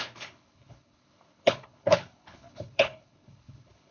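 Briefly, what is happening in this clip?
Chef's knife chopping a carrot on a bamboo cutting board: sharp knocks of the blade meeting the board.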